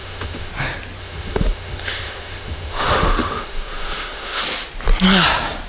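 Close breaths and sniffs into a microphone, with a few soft knocks and a brief voice sound about five seconds in, over a low steady hum.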